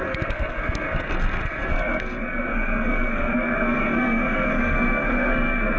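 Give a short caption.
Corratec e-bike riding at about 45–50 km/h: steady wind noise on the microphone and road noise, with a steady whine over it.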